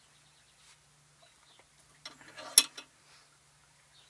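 Steel bolt being clamped in a cast-iron bench vise: quiet handling, then a short run of metal rattles and clinks a little over two seconds in, ending in one sharp metallic clack.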